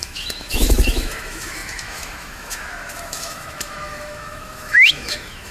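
Rose-ringed parakeet calling: a few faint short chirps and a brief rustle about half a second in, then one loud, short, rising call near the end.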